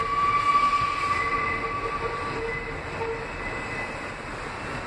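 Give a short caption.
Kawasaki R160B subway car heard from inside while running on the rails.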